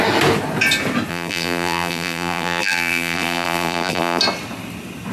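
Kitchen utensil clinking and knocking against dishes: several scattered sharp clinks, some with a short ring, the loudest near the start and about two and a half seconds in.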